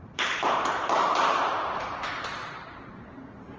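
A short burst of clapping from a small group of people. It starts abruptly about half a second in and dies away over the next two seconds.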